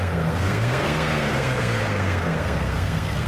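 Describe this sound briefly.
A 1955 Chevrolet 3100 pickup's rebuilt 235 cubic-inch inline six idling steadily.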